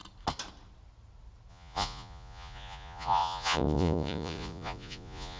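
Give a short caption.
Airsoft guns firing single shots: a string of sharp snaps at irregular intervals.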